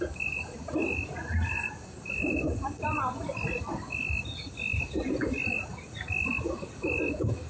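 A night-calling cricket or frog repeating one short high chirp evenly, about twice a second, over a faint low background murmur.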